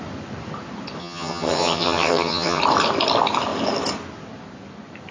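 Two people drinking from glasses, gulping and slurping, for about three seconds starting about a second in. A short click follows near the end.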